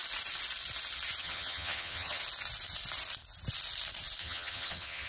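Steady frying sizzle from food on hot stovetop pans: wet whole tomatoes, garlic and onion charring on a dry griddle, beside chicken cooking skin-down in its own fat. A few light clicks of metal tongs come through near the middle.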